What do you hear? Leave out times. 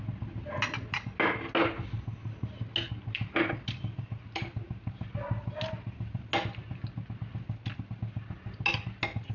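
Spatula stirring milk and cooked rice for pal payasam in a non-stick pan, knocking and clinking against the pan many times at irregular intervals, over a steady low hum.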